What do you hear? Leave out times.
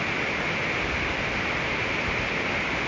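Steady, even hiss of background room noise with nothing else standing out.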